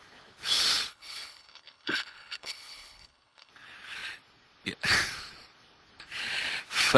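A man chuckling and breathing softly into a handheld microphone: a string of short breathy puffs about a second apart, with a louder burst near the end.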